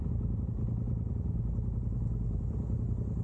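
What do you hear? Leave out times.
Side-by-side UTV engine running steadily on a rough off-road trail, with a few faint knocks.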